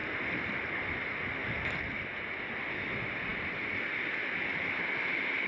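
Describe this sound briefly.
Ocean surf washing in the shallows, with wind on the microphone: a loud, steady rush of noise.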